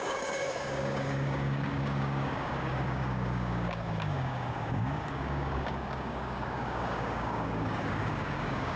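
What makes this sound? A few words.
diesel locomotive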